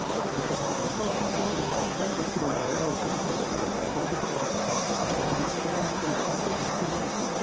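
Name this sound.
propane torch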